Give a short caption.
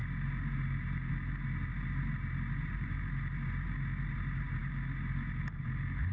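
Motorcycle engine idling steadily, close up from on the bike.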